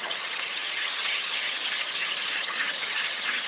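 Tamarind kuzhambu bubbling and sputtering in a kadai at the boil, a steady crackling hiss, while a ladle stirs the freshly added spice powder into it.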